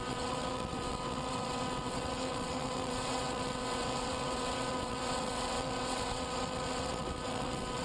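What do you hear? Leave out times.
Skysurfer radio-control plane's electric motor and propeller running steadily, heard from the GoPro mounted on the plane, with wind hiss.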